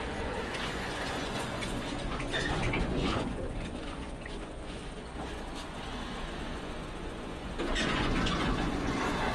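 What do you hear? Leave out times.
Orona passenger lift in use.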